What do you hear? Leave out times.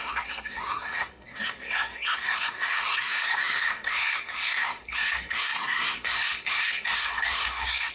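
Caged lovebirds chattering.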